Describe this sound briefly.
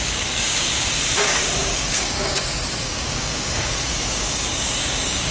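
Glass furnace burners and blowers running with a loud, steady roar.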